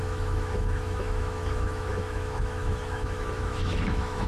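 Steady low electrical hum with a slight pulsing, and faint steady higher tones above it; a faint brief rustle about four seconds in.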